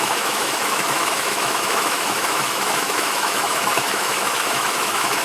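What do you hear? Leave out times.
Mountain creek water pouring over a small waterfall and splashing steadily into a rock pool.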